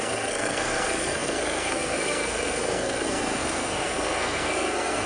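Toy helicopter making a steady helicopter whir with a high, even whine, stopping abruptly at the end.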